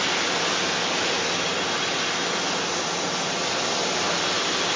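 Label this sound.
welding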